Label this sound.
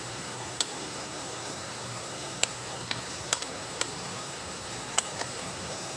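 ratchet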